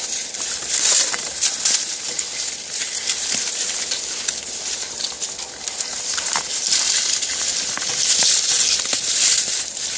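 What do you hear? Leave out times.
Red deer stags feeding from a birch broom: rustling of dry birch leaves and crunching of twigs as they tear at it and chew, in uneven crackles.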